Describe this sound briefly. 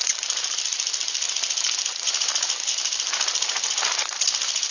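Handling noise from a camera jostled while running: a steady high hiss of rubbing against the microphone with irregular sharp clicks and rattles.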